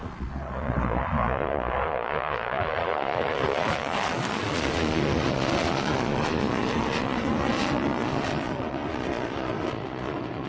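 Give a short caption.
Jet engine roar from F/A-18 Super Hornets flying past.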